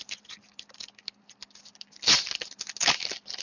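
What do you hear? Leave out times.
Trading cards and their packaging being handled.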